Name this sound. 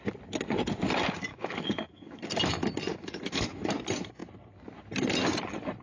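tools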